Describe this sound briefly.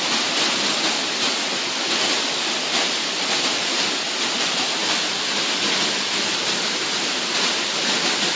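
Waterfall rushing: a steady hiss of falling water.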